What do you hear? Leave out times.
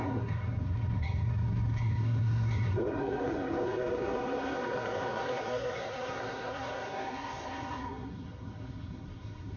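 Approaching CSX diesel freight locomotive sounding its air horn: a long blast, a short one and another long one, over the steady low rumble of the train.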